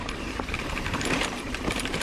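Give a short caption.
Mountain bike rolling over a dirt and rock trail: a steady rumble from the tyres with frequent rattling and clicking from the bike.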